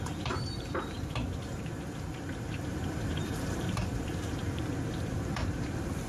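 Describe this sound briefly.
Battered pieces deep-frying in a wok of hot oil: a steady sizzle and bubbling.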